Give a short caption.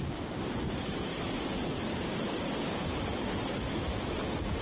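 Floodwater rushing through a dam's gates and spillway.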